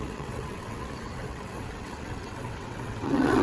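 Diesel engine of a Kubota L4508DI tractor running steadily at low revs, then revving up briefly and louder about two and a half seconds in.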